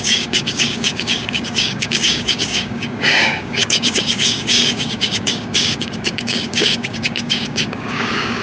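Rapid, irregular clicks and rustles close to the microphone as a hand scratches and strokes a cat's fur. There is a short burst of hiss about three seconds in and a softer hiss near the end.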